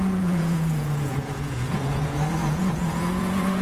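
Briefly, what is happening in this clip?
Radical SR3's 1500cc engine heard onboard at speed.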